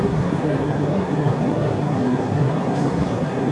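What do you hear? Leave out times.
Steady hum and hiss of running laser treatment equipment.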